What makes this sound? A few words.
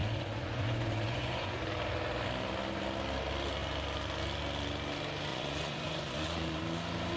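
tractor engine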